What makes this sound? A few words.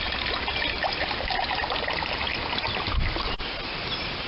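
pouring water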